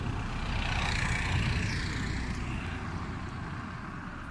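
A passing vehicle: a steady rumble of engine noise that swells over the first couple of seconds and then slowly fades.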